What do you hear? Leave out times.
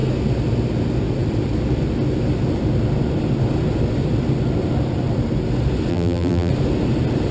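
Steady, loud rush of air streaming past a glider's canopy and cockpit as it descends on final approach to land.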